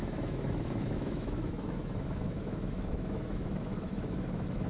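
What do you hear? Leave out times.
Steady rushing noise of a small electric boat under way across choppy open water: wind and water against the hull.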